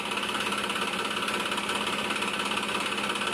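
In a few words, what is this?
tractor engine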